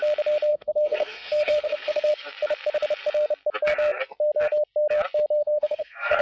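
Morse code (CW) on an amateur radio receiver: a single beeping tone keyed on and off in dots and dashes over band hiss and static.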